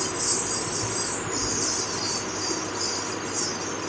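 Insects chirping in a continuous high-pitched pulsing trill.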